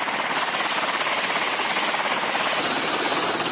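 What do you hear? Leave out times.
MH-60 Seahawk helicopter's twin turboshaft engines and main rotor running at close range, a loud steady rotor and engine noise with a thin high turbine whine that rises slightly late on.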